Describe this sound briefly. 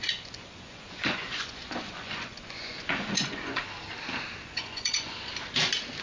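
Irregular light clicks, knocks and rustling of handling and movement in a small room.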